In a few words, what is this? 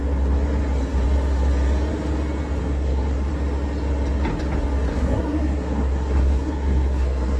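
excavator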